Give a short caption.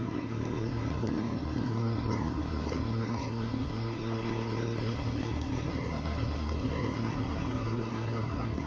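A boat's outboard motor running steadily at cruising speed, with water rushing along the hull as the boat moves.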